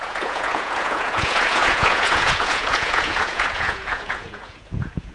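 Audience applauding, swelling for about two seconds and then dying away about four and a half seconds in.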